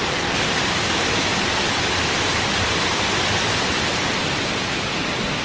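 Steady rushing hiss of water from a small, wide spring-fed waterfall, groundwater pouring in many streams from gaps in a mossy rock face. It eases slightly near the end.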